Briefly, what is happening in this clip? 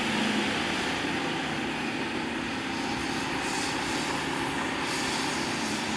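Diesel engines of Cat 730C articulated dump trucks and a Cat 330F excavator running.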